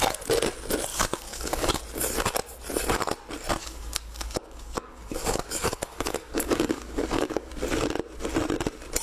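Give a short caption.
Freezer frost ice being bitten and chewed: a loud, dense, continuous run of crisp crunches.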